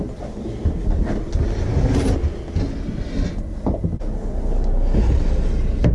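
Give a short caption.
Wooden sliding doors rolling in their tracks with a low rumble and knocking, mixed with the bumps and rustle of a handheld camera being carried.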